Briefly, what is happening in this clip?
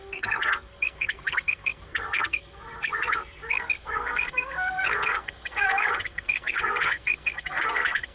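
Common quail calling over and over in quick, overlapping runs of short notes: a recorded quail call used as a lure for quail hunting.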